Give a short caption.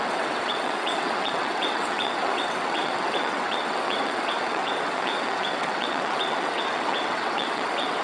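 Steady rush of flowing river water.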